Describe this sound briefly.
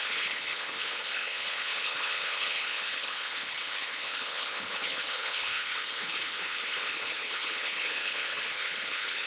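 Electric sheep-shearing clipper running steadily as its handpiece cuts through a sheep's fleece: an unbroken hissing buzz with a steady high whine, starting after a very brief silence.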